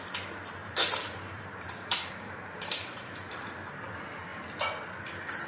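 Close-up eating sounds of a man eating chicken adobo and rice with his fingers: chewing with a few short, sharp mouth smacks, the loudest about half a second in, over a steady low hum.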